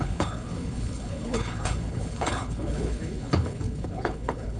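Food sizzling on a hibachi teppan griddle while metal spatulas strike and scrape the hot steel plate, about seven sharp metallic clanks, some ringing briefly.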